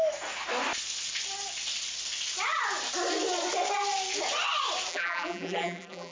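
Water running from a garden hose and splashing onto concrete, a steady hiss, with young children's voices over it in the second half.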